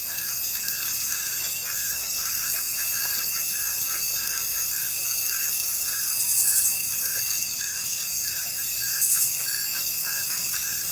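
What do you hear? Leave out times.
Outdoor insect chorus: a steady high-pitched drone of crickets and other insects.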